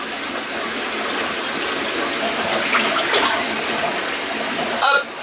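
Shower water running steadily into a bathtub, with a short vocal sound near the end.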